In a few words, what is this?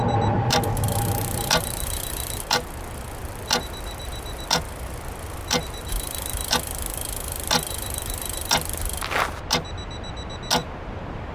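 clock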